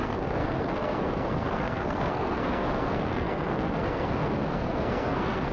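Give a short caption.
Steady wind buffeting the microphone and riding noise from a KTM Duke 200 motorcycle cruising at about 65 km/h.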